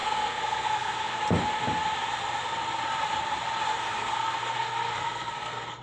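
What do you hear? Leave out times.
Old restaurant-style coffee grinder running, its motor grinding espresso beans with a steady whirr and a constant hum.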